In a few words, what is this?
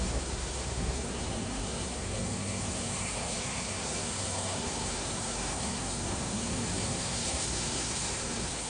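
rain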